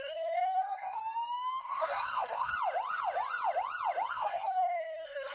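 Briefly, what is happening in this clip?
Police car siren sounding loudly.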